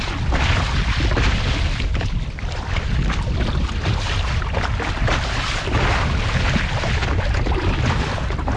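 Storm wind buffeting the microphone in a steady low rumble, with choppy sea splashing around a fishing kayak in irregular surges.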